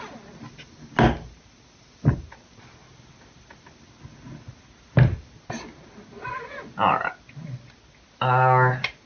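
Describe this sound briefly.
A single-stage reloading press worked by its lever on a 9mm Luger case.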